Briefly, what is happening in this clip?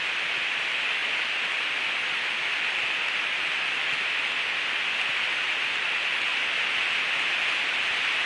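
Heavy rain falling on the forest leaves, a steady even hiss.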